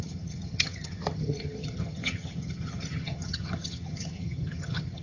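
Pit bull chewing cucumber pieces slowly: faint, scattered crunching clicks, with one louder click about a second in.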